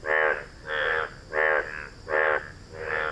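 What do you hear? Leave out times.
Indian bullfrog mating calls.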